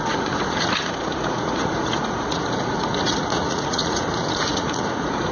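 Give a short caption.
Catit flower-top pet water fountain trickling steadily, with irregular sharp clicks and splashes from ferrets lapping water from its bowl.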